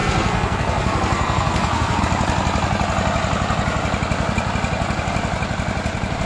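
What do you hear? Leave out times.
Power tiller's diesel engine running steadily with an even, rapid firing pulse while it works the soil.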